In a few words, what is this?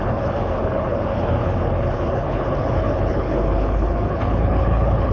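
truck engine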